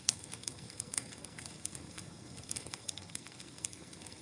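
Wood campfire crackling, with frequent sharp irregular pops over a steady low rumble of the flames.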